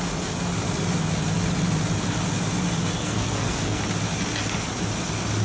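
Small electric motor of a LEGO Simple Powered Machines racer car running its wheels through a gearbox in first, the low gear: a steady motor and gear hum as the car rolls slowly.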